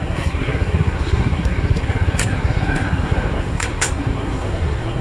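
Motorcycle engine running at low speed, a steady low rumble, with a few sharp clicks about two and four seconds in.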